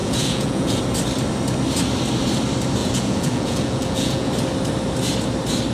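Three EMD GP11 diesel locomotives sitting at rest with their engines idling: a steady low rumble with a constant hum through it.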